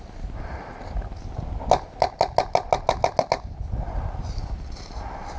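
A paintball marker firing a quick burst: one crack, then about ten more in a fast, even string of roughly seven shots a second, lasting about a second and a half.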